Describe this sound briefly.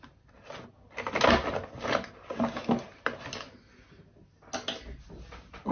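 Small clicks and knocks as skincare products are handled and set down on a table.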